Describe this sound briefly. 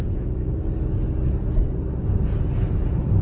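Steady low rumble of a Honda car driving on a road, heard from inside the cabin.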